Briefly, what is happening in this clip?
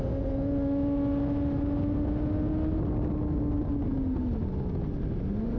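Car engine heard from onboard while lapping a race circuit, its pitch rising and falling as it accelerates and eases off.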